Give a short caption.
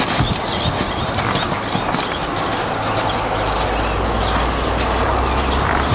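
Clydesdale mare's hoofbeats on arena sand at a lope, an uneven run of soft knocks.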